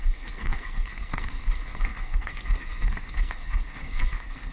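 Running footsteps through tall dry grass, about three footfalls a second. Each footfall is a thump with the crackle and swish of grass stalks brushing past, heard through a head-mounted camera.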